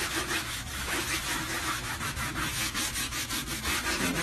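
Quick, even back-and-forth rubbing strokes, about six a second, as wet glaze is rubbed off the surface of a painted panel.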